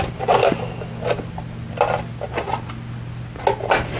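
Scattered light clicks and knocks of small objects being handled, with two sharper knocks near the end, over a faint steady hum.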